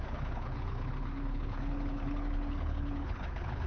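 Belarus tractor's diesel engine running steadily under load while pulling a two-axle trailer over soft, wet field ground, without front-wheel drive engaged. Its pitch rises slightly partway through, and the low rumble swells near the end.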